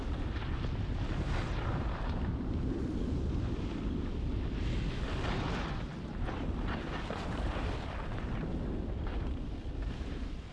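Wind buffeting the microphone of a camera skiing downhill, a constant low rumble, with the hiss of skis sliding and scraping over packed snow swelling and fading with each turn. A louder scrape near the end as the skis turn hard.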